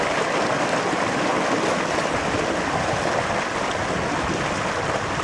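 Shallow creek water rushing steadily over and around rocks in a small riffle.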